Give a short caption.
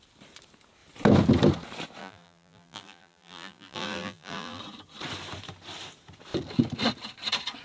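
Scattered scrapes and knocks of wood being handled.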